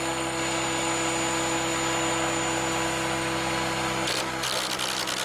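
SAB Goblin Kraken electric RC helicopter hovering just above the ground, its motor and main rotor giving a steady, high whine. About four seconds in, the steady pitch breaks off and gives way to a rougher, choppier sound.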